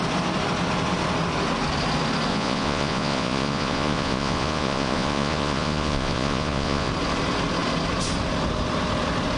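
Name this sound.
armored truck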